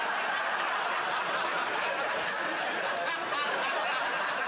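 Studio audience laughing steadily throughout.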